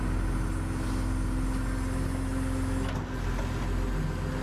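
Tow truck's engine running steadily, a low rumble with a steady hum over it. A short click about three seconds in.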